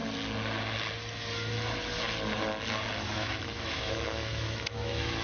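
Radio-controlled helicopter flying close by: a steady drone of rotor and motor whose pitch shifts up and down as it manoeuvres. A single sharp click about four and a half seconds in.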